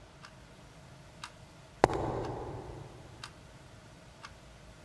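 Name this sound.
clock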